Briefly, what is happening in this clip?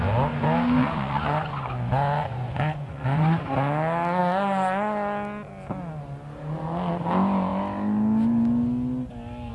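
Group N Vauxhall Astra GSi rally car's four-cylinder engine at full throttle, its pitch climbing and dropping back again and again as it runs through the gears.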